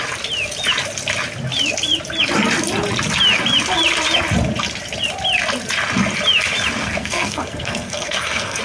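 Birds chirping: short, high, downward-hooking calls in little runs of two to five, repeated on and off.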